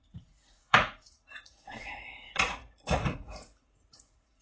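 Kitchen utensils being handled: a sharp knock about half a second in, a short scrape, then a run of knocks and clicks as a small spice pot and a measuring spoon are tapped against the bowl and set down on the worktop.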